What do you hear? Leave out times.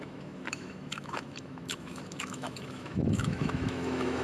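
A metal fork and spoon clink and scrape against a ceramic bowl as noodles are stirred, in scattered sharp ticks.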